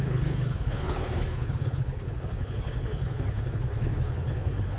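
Yamaha FZ25's single-cylinder engine idling steadily while the bike stands still.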